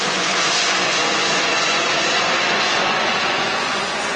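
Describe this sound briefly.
Boeing 787-9's twin Rolls-Royce Trent 1000 turbofans at go-around thrust as the airliner passes low overhead and climbs away during an aborted landing.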